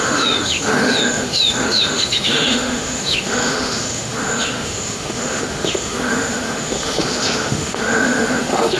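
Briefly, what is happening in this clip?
Open tropical grassland ambience: insects droning steadily on one high note.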